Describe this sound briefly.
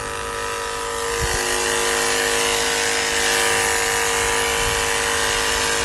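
Cordless 24-volt battery washing pump running with a steady motor whine, water hissing from its spray nozzle.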